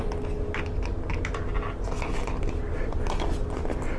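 Scattered small clicks and rustles of a plastic gaming headset and its cable being handled as the detachable boom microphone is worked out of its socket in the ear cup.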